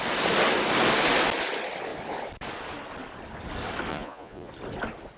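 Wind and sea noise on an open fishing boat under way in rough water: a rush of wind and spray that swells over the first second and a half, then eases and rises again briefly, with a single sharp click about two and a half seconds in.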